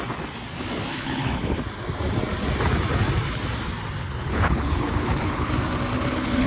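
Motorcycle riding along a road: wind rushing over the microphone with the engine running underneath. A steady engine note comes through in the second half, rising slightly near the end.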